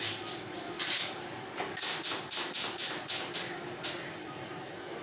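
A quick run of about eight sharp taps, roughly four or five a second, starting about one and a half seconds in, with single taps a little before and after, over a faint steady hum.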